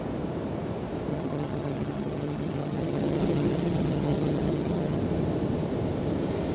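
Mediterranean surf washing on the shore, with wind rumbling on the microphone; the wash swells louder about three seconds in.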